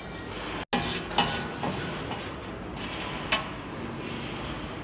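Metal clinks, knocks and scraping as the steel side guard plates are handled and taken off a jute cutting machine. The loudest clatter comes right at the start, with sharp knocks about a second in and again about three seconds in.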